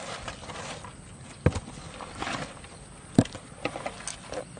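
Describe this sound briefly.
Live snakeheads and catfish flapping and slapping against a plastic tub while a hand handles them.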